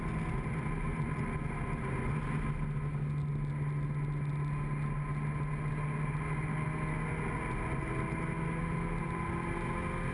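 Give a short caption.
Open-cockpit vintage race car's engine running hard through a track lap. Its pitch steps up and down several times with throttle and gear changes.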